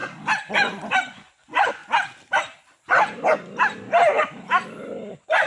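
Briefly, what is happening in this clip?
A pack of dogs barking at a python, in quick overlapping runs of barks with only brief lulls.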